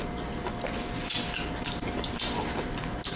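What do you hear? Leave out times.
Close-up chewing of soft, sauce-coated seafood, with a scatter of short, sharp wet mouth clicks and smacks.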